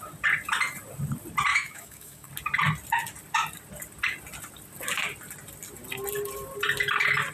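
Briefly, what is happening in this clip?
A flock of budgerigars feeding on seed: faint scattered clicks and pecks, broken by a few short bursts of harsh chatter.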